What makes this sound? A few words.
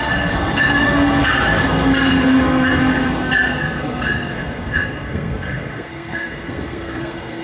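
passenger train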